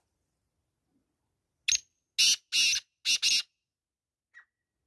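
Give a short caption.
A male black francolin giving its territorial call: a short opening note.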